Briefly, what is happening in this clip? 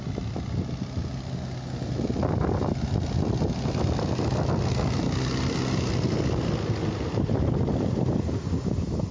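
VST Shakti Virat 27 hp tractor running with a 600-litre blower sprayer: a steady engine drone under a loud rushing fan noise.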